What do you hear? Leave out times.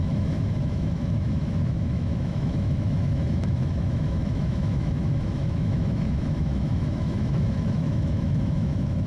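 Boeing 777-200ER's GE90 jet engines at takeoff thrust, heard from inside the cabin: a steady, loud, deep rumble with a faint steady whine, through the takeoff roll, liftoff and climb-out.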